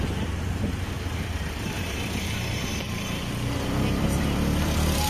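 Engine of a TVS auto-rickshaw taxi running steadily as it drives through town traffic, heard from inside the open cabin. It grows a little louder about four seconds in.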